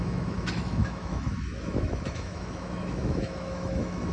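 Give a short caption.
Kobelco crawler crane's diesel engine running with a steady hum, with scattered metallic clanks and knocks from the machine.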